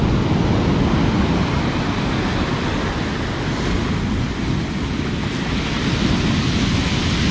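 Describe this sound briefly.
Storm surf on the Black Sea breaking and washing up a pebble beach in a continuous rush of water and foam, with wind rumbling on the microphone.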